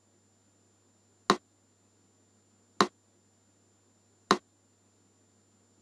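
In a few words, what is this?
metronome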